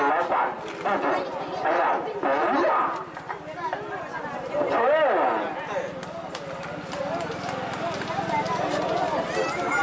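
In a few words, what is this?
voice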